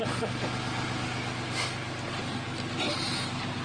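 A car engine idling steadily, running again after its fuel pump was replaced. A few light clicks come at the start and one about three seconds in.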